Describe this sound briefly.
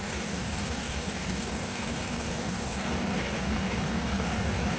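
Vertical band sawmill running and cutting through a log: a loud, steady machine drone with the blade's hiss.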